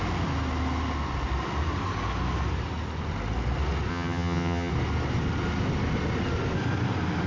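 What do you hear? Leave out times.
Diesel engines of heavy earthmoving machines, a bulldozer and excavators, running steadily as they work. The engine note rises and falls several times as the load changes.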